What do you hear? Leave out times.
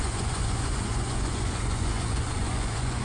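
Tractor-driven stationary threshing machine running steadily while threshing sorghum (jowar) heads: a constant low engine hum with an even rushing noise above it.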